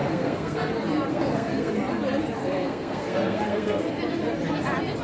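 Many voices talking at once, an unbroken classroom chatter.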